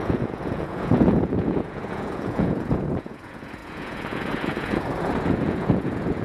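Dirt bike engine running as the bike is ridden slowly, heard through gusty wind buffeting on a helmet-mounted microphone, loudest a little over half a second in.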